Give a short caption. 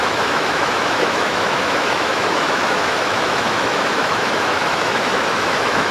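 A rocky stream flowing over stones: a steady, even rush of water.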